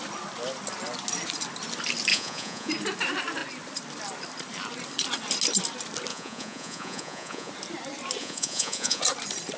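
Dog-park ambience: dogs moving about on mulch ground, with scattered scuffs and sharp clicks, a louder cluster of them about five seconds in, and faint voices in the background.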